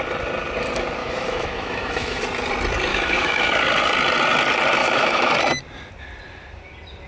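Small 12-volt air compressor built into a portable jump starter running with a steady buzzing drone that grows louder, then cuts off abruptly about five and a half seconds in as it is switched off.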